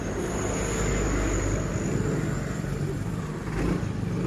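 A truck's engine running, a steady low rumble.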